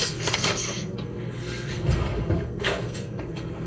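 Handling noises over a steady low hum: a few short clicks and knocks with crinkling as an orange plastic bag is picked up and handled.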